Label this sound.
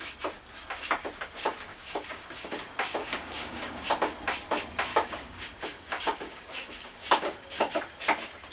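hand tools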